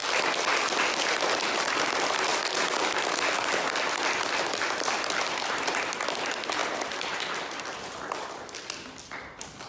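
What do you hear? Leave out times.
Applause from a group of people, with many hands clapping together.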